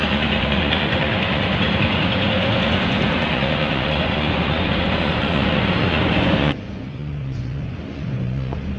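Steady rushing noise with a low hum under it, cutting off abruptly about six and a half seconds in to a much quieter background hum.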